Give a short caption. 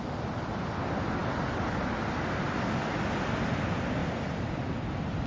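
Black Sea surf washing steadily onto the shore, with wind on the microphone.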